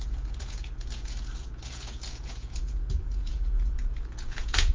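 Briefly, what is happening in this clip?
Plastic mailer envelope being torn open and crumpled by hand: a dense run of crinkling and crackling with several sharper rips.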